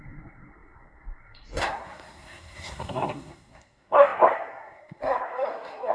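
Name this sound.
dog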